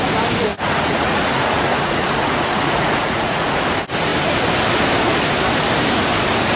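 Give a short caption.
Steady rush of a waterfall cascading close by, a loud even wash of water noise.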